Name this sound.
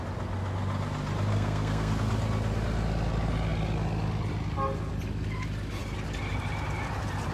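engine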